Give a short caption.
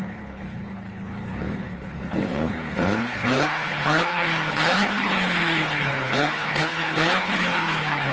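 BMW E30 318is's M42 1.8-litre four-cylinder, warm, revved repeatedly while standing.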